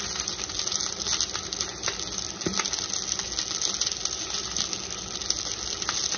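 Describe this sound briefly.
Salmon fillet sizzling in hot oil in a cast-iron skillet: a steady high hiss with a few scattered pops.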